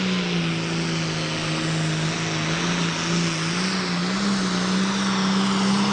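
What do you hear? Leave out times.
John Deere Pro Farm pulling tractor's diesel engine running flat out while it hauls the weight sled.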